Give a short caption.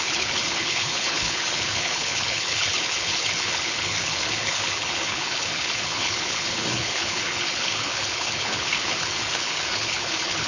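Chicken pieces sizzling steadily in a hot frying pan while they are basted with sauce.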